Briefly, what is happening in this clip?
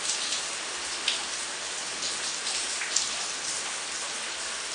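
Aquarium water bubbling and splashing at the surface: a steady hiss scattered with many small drips and pops.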